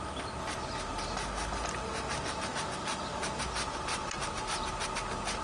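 Fingertips rubbing and dabbing oil paint on a stretched canvas, a faint, quick, repeated scratchy rubbing, with one sharper tick about four seconds in.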